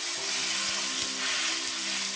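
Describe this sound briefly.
Yellow croaker sizzling steadily as it pan-fries in oil in a wok.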